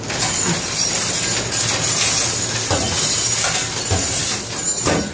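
Steel machinery for handling scrap metal, with a dense, steady metallic clatter and rattle and scattered sharper clinks of metal scraps.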